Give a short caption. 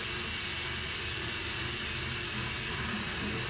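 Countertop electric blender running, its motor whirring as it purees a wet seasoning paste.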